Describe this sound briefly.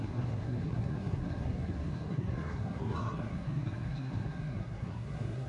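Steady low rumble of motorbike street traffic, with faint voices over it now and then.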